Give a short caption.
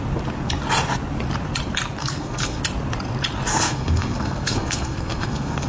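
A person chewing and lip-smacking while eating red-braised crucian carp: an irregular run of wet mouth clicks and smacks.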